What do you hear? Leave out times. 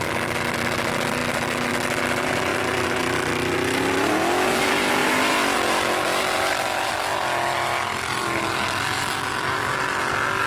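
Lifted mud-bogging truck's engine idling.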